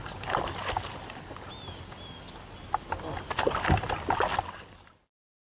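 Northern pike splashing at the side of a kayak as it is hand-landed, with knocks from the rod and hull over a faint lap of water. There is a cluster of splashes and knocks from about three to four and a half seconds in, then the sound cuts off abruptly.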